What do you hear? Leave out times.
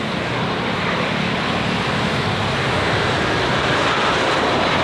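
Boeing 787-9 airliner landing.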